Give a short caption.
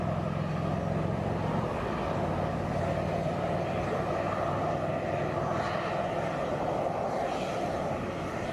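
Beryl Spring, a Yellowstone hot spring, boiling and surging while its steam vent hisses: a loud, steady rush of churning water and escaping steam.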